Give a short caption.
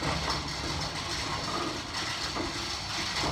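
Electric overhead hoist motor running steadily, starting abruptly, as it lowers a fibreglass boat hull on slings onto its cradle.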